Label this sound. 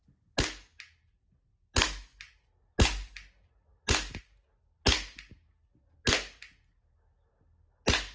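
airsoft pistol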